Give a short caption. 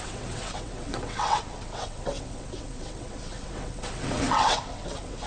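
A few faint, short scrapes and rubs as concrete debris is cleared off the compression testing machine after a cube has been crushed.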